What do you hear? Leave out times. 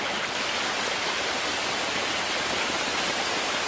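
Steady rushing and splashing water in a shallow tank crowded with hybrid magur catfish.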